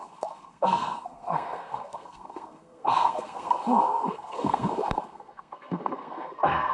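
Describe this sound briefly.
Water splashing and sloshing in irregular bursts as a person swims through a muddy pond, with short breaths between them.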